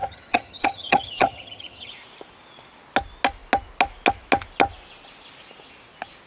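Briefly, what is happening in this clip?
Small hatchet striking a wooden stick held on a wooden chopping block while shaping a wooden nail.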